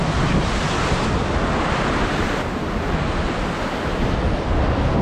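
Ocean surf breaking and churning against a rocky cliff base: a continuous rush of foaming water.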